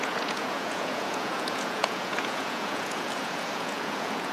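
Steady outdoor background hiss on a baseball practice field, with a single sharp knock about two seconds in from the fielding practice.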